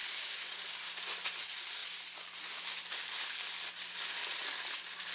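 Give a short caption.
Aluminium foil crinkling and crackling continuously as it is rolled and crimped by hand around ears of corn.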